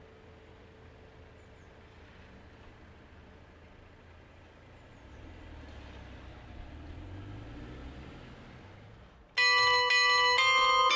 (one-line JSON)
{"title": "Rue du Président Poincaré, Quesnoy-sur-Deûle, France - Le-Quesnoy-sur-Deûle - carillon de l'hôtel de ville", "date": "2020-06-14 10:00:00", "description": "Le-Quesnoy-sur-Deûle (Nord)\nCarillon de l'hôtel de ville\nRitournelles automatisées", "latitude": "50.71", "longitude": "3.00", "altitude": "21", "timezone": "Europe/Paris"}